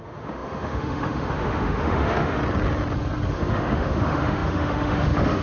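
Wind rushing over the microphone of a moving road vehicle, growing louder over the first two seconds, with a steady low hum running underneath.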